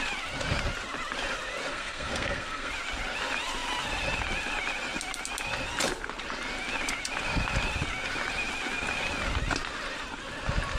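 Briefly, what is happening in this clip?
Mountain bike being ridden on a dirt trail.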